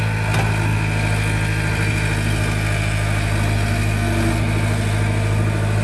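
Diesel engine of a CAT crawler excavator running at a steady, even pitch with a strong low hum while the machine digs wet mud.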